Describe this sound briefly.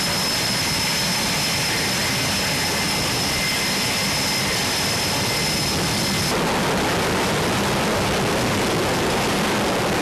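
Jet engines running on an aircraft carrier flight deck, with an EA-6B Prowler in the shots.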